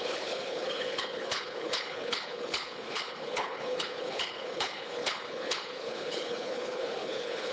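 Hand hammer forging a red-hot steel bar on a steel block anvil: about a dozen sharp metal-on-metal strikes at roughly two and a half a second, stopping about five and a half seconds in. A steady rushing noise runs underneath.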